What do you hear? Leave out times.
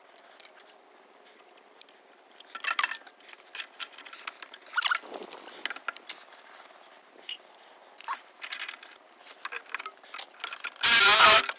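Sharp plastic clicks, knocks and scrapes of PVC pipes and fittings being handled and pushed together.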